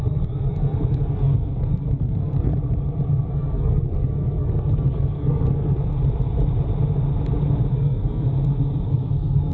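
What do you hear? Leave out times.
Wind buffeting the microphone of a camera mounted on a road bike descending at speed.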